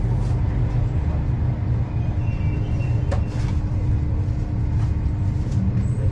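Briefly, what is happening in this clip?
Metro train running into an underground station, heard inside the carriage: a steady low rumble with a constant hum, and a few light clicks.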